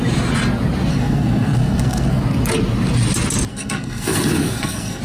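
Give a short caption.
Steady low outdoor rumble, like distant road traffic, with a few sharp clicks.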